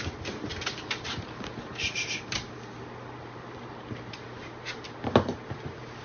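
Corgi's claws and a man's shoes scuffling and clicking on a tile floor as the two move around a food bowl, with a short hiss about two seconds in and a louder knock near the end.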